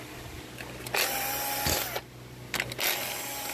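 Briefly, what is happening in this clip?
Ignition coils being pulled off the spark plugs of a four-cylinder Ecotec engine by hand.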